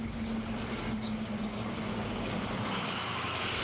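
A school bus driving by: steady engine and road noise with a low hum that fades, and a stronger hiss from about three seconds in.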